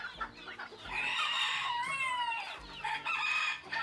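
Young bantam cockerel crowing: one long crow starting about a second in, its pitch falling away at the end, then shorter calls near the end.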